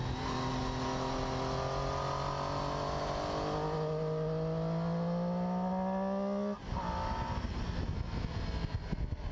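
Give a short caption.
Triumph Daytona 675's three-cylinder engine under hard acceleration on track, its pitch climbing.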